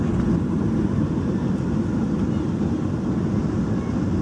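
Cabin noise of a Boeing 737 rolling out on the runway after touchdown, ground spoilers raised: a loud, steady low rumble of engines and wheels.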